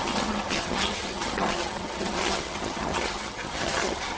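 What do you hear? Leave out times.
Footsteps on wooden floorboards.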